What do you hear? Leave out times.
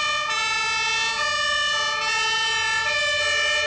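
Two-tone sirens of several fire engines sounding at once, their high-low calls overlapping out of step.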